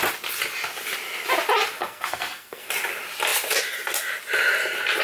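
Glossy paper brochure rustling as its pages are handled and closed, with a sharp paper snap at the start, followed by irregular rustles and light scrapes of items being handled.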